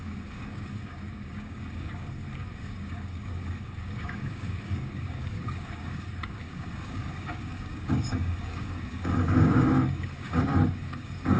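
Steady rush of wind and water on a sailing yacht under way, picked up by a deck-mounted action camera. In the second half comes a run of louder short bursts, about one a second.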